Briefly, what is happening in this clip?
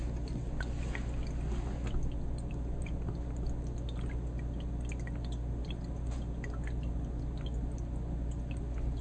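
Steady hum from a small aquarium's running equipment, with a faint trickle of water and scattered small ticks.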